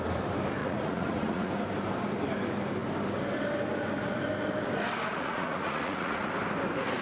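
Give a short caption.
Indoor ice-rink game sound during youth hockey: spectators talking and calling out, with sharp clacks of sticks and puck and skates on the ice, over a steady low hum.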